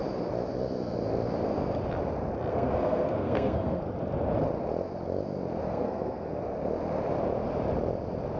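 Wind rushing and buffeting over the camera's microphone in flight: a steady, loud, low rumbling noise from the air streaming past.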